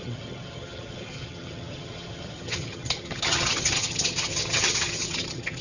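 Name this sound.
plastic packet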